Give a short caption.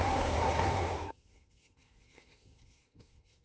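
Bench belt sander running with a steady motor hum as small pine blocks are pressed against the moving belt, the sanding hiss swelling and easing as the wood meets the belt.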